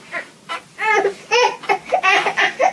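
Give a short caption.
A baby fussing in short, rapid, high-pitched cries.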